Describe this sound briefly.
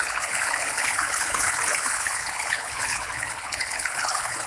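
A dense mass of catfish thrashing and splashing at the water surface in a feeding frenzy, a continuous churning splash made of many small sharp splashes.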